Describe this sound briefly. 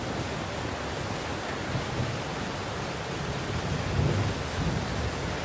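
Steady heavy rain with distant rolling thunder.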